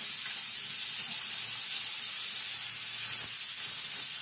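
Marinated chicken leg pieces sizzling in a little oil on a dosa griddle over low heat: a steady soft hiss.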